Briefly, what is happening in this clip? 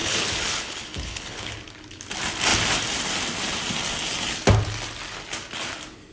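Clear plastic bag crinkling and rustling as it is pulled off a wet/dry vacuum, along with cardboard box flaps being handled. Several dull thumps are scattered through as the unit is moved about.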